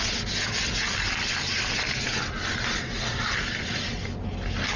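Rubbing, scraping strokes as a floor is cleaned by hand, in a quick irregular run of short hissy sweeps.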